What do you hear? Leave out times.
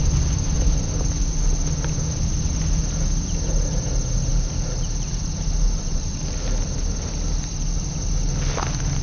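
Steady high-pitched trilling of insects in the field, with a low rumble underneath and a few faint rustles and snaps.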